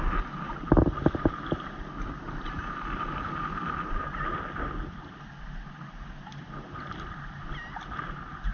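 Shallow bay water lapping and sloshing around a wading angler's legs, with a few sharp splashes about half a second in.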